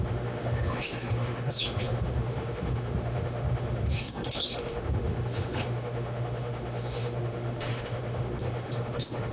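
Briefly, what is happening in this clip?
Enamelled copper magnet wire being pulled and threaded by hand through the slots of an alternator stator: repeated short scraping hisses over a steady low hum.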